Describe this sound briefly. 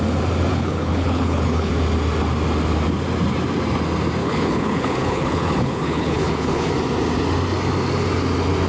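JCB crawler excavator's diesel engine running steadily as the machine travels on its steel tracks, with a continuous rattling clatter from the tracks over the engine's low hum.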